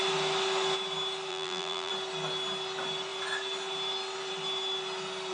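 Electric hand mixer running steadily with a high motor whine as its beaters whisk the egg, sugar and oil mixture for a sponge cake. It gets a little quieter about half a second in, then is switched off near the end, its whine falling in pitch as the motor winds down.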